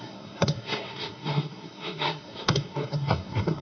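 Computer mouse double-clicks, twice, among faint rubbing and handling noise at the desk. All sound cuts off abruptly near the end.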